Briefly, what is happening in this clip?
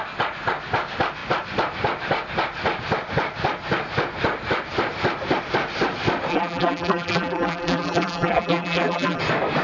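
NSWGR C38-class locomotive 3801, a two-cylinder 4-6-2 Pacific, working hard with a fast, even steam exhaust beat as it approaches and passes.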